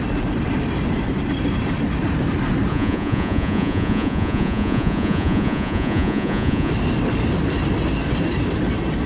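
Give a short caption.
Freight cars rolling past on steel rails.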